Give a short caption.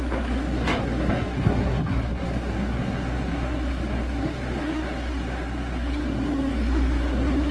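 Diesel engine of an amphibious backhoe dredger running steadily, its note swelling and easing as the hydraulic excavator arm works, with a few sharp clanks.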